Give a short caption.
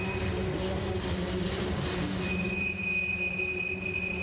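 Steel wheels of container-laden freight cars squealing against the rail on a tight curve, several high-pitched tones held over the steady rumble of the rolling train.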